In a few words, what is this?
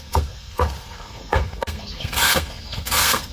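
chopping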